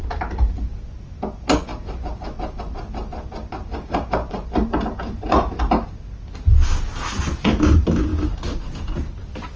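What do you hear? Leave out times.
Clicks and knocks of a sanding disc and its fittings being handled and fastened.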